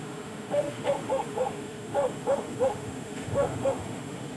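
An animal calling in short, pitched calls that come in runs of three or four, about three calls a second, repeated three times over a steady background hiss.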